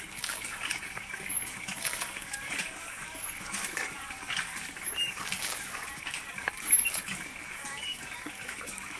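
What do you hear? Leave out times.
Knife cutting up a plucked chicken on a wooden chopping block: soft scattered clicks and taps of the blade through meat and joints and against the wood.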